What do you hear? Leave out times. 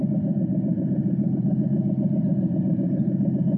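Model British Rail Class 37 diesel locomotive on a garden railway, running with a steady, even engine sound that grows slowly louder as it comes closer.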